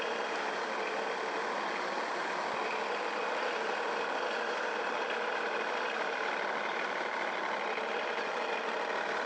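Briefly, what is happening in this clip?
Radio-controlled model boats running on the water, their small electric motors giving a steady whine.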